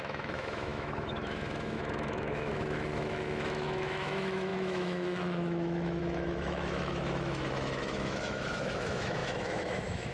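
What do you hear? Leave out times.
Skoda Fabia RS Rally2 car's turbocharged four-cylinder engine on the stage, its note rising and falling through gear changes, with a helicopter's rotor overhead.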